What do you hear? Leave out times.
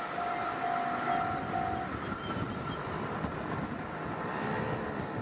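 Japanese railway level-crossing alarm ringing its steady repeating tone while a JR Tokaido Line train passes over the crossing.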